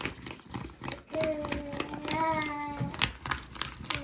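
Spoon stirring slime mixture in a container, giving a run of quick clicks and scrapes. Over it a voice hums a long steady note twice, once about a second in and again near the end.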